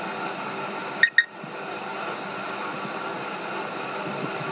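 Steady background hiss with a faint hum, broken about a second in by two sharp computer-mouse clicks in quick succession.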